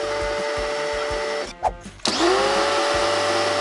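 Muc-Off electric pressure washer running, a steady motor-and-pump whine over the hiss of the water spray. It drops out just under two seconds in and spins back up with a rising whine.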